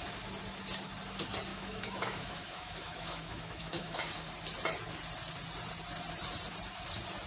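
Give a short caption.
Coated groundnuts deep-frying in a pot of hot oil: a steady, rain-like crackling hiss.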